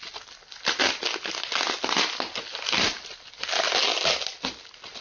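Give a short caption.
Plastic bubble wrap crinkling as it is crumpled and peeled back by hand to unwrap a ball-shaped object.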